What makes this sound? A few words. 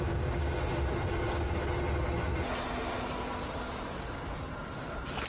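train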